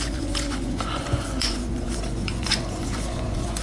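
Plastic pyramid twisty puzzle, a LimCube Discrete Pyraminx, being turned in the hands: faint clicking and rubbing of its pieces, with one sharper click about one and a half seconds in.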